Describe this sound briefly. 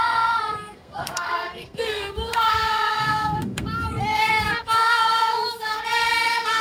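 A group of children singing together, unaccompanied, in long held notes.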